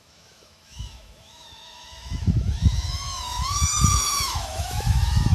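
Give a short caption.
FPV quadcopter's motors and propellers whining, the pitch rising and falling as the throttle changes.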